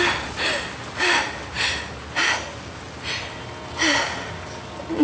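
A frightened girl breathing hard: a string of quick, shaky gasps, about one every half second to second, each with a slight catch in the voice.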